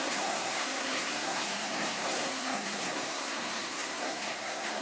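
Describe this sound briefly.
Beaten egg sizzling in a hot frying pan.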